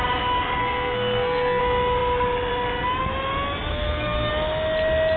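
Electric motor and propeller of a radio-controlled airplane whining steadily in flight, rising a little in pitch about two-thirds of the way through and holding there.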